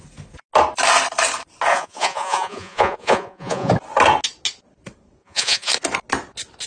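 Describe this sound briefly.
Clear plastic organizer bins and toiletries being handled: quick runs of taps and clicks as items are set into and against acrylic bins, and stretches of crinkling plastic packaging. The sounds come in short bursts cut apart by moments of dead silence.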